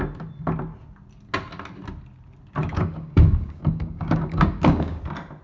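An interior door being handled and pushed past: a run of irregular knocks and thumps, the loudest about three seconds in.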